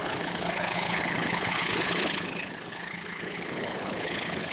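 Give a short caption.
Toy train running on toy track: a small electric motor hums steadily under the rattle of the wheels.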